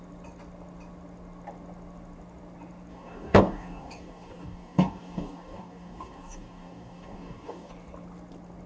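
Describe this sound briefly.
A fork clinks against a plate now and then over a steady low hum.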